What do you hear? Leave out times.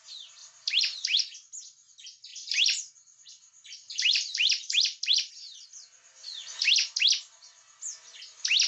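Bar-winged prinia (ciblek) calling.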